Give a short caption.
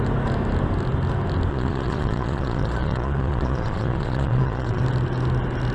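Road noise inside a moving car, picked up by a dashcam: tyre and road rumble under a low steady engine drone.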